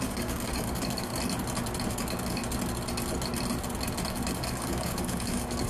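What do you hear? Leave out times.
Water with fir leaves and twigs boiling in the glass flask of a tabletop steam distiller: a steady, rapid crackle of bubbles as the boil comes up.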